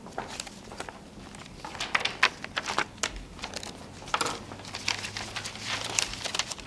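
Sheets of paper rustling and crinkling as they are handled, in short uneven spells with a few light clicks.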